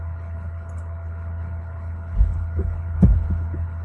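Steady low electrical hum with a faint high steady tone above it. A few low thumps and one sharp click come about two and a half to three and a half seconds in.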